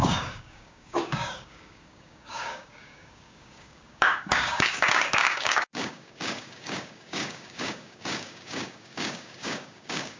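A few thumps, then a burst of applause about four seconds in that cuts off abruptly, followed by steady rhythmic clapping at about two claps a second.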